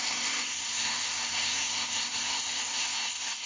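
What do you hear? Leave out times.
Handheld rotary tool spinning a small brass wire brush wheel against the bare zinc diecast body of a toy car, scrubbing the metal clean.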